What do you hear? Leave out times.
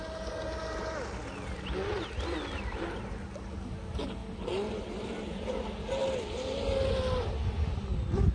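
Radio-controlled model boats' motors running on the water, their whine rising, holding and falling in pitch several times as the throttle changes, over a steady low hum.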